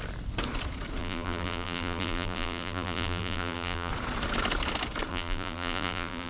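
Mountain bike descending a dirt trail: steady tyre noise on loose dirt and gravel with rattling from the bike, over a low rumble of wind on the microphone. Twice the tyre and rattle noise briefly drops away while the wind rumble carries on.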